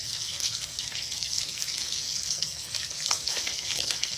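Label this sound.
frying fish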